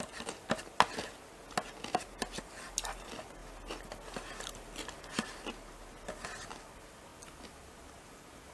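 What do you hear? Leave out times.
Close-miked eating of yogurt with crunchy bear-shaped biscuit pieces.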